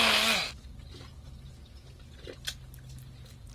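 Handheld immersion blender whirring in a small jar of thick homemade Caesar dressing, its motor pitch rising and falling as it churns, then switching off under half a second in. Afterwards there are only faint small clicks and handling sounds over a low hum.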